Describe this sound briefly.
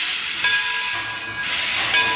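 Edison No. 1, a 4-4-0 steam locomotive, hissing loudly as it vents steam from its open cylinder cocks while pulling away.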